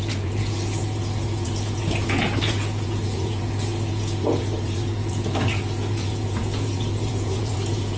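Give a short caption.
Tap running into a bathroom sink.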